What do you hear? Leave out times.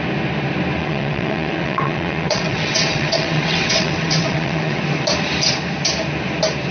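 Shrimp and onions sizzling in a stainless steel wok while a metal slotted spatula stirs them, clinking and scraping against the pan in irregular knocks.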